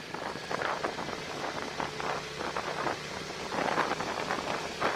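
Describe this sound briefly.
Wind buffeting the microphone of a camera on a moving Yamaha motorcycle, with the bike's engine running underneath.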